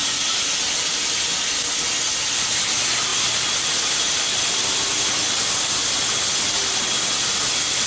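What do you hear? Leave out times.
Vertical band sawmill running while it cuts a log: a steady high hiss with a faint low hum underneath that comes and goes.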